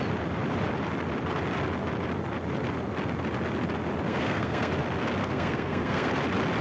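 Steady wind rush buffeting the microphone on a moving motorcycle, mixed with the bike's running noise.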